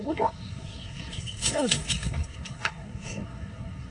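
Short voiced calls with a few sharp clinks around the middle, over a steady low rumble.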